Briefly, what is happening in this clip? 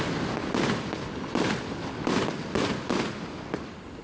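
A 150-shot fireworks cake (AF150-C, 30 mm tubes) firing shot after shot in a continuous run.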